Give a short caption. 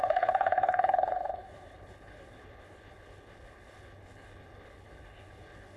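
White-backed woodpecker drumming its bill on a tree.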